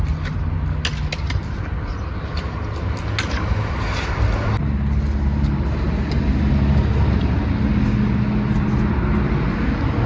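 A low, steady motor hum, like an engine running some way off, with light clicks and scrapes of a hand trowel digging into loose soil.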